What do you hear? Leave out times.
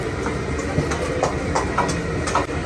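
Busy street ambience.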